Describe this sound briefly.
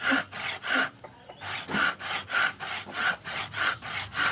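Homemade handsaw, its blade cut from an old sawmill blade with freshly filed teeth, sawing a thin wooden strip in quick back-and-forth strokes.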